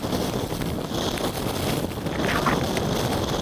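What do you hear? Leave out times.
Wind rushing over the microphone of a skier's camera during a fast descent.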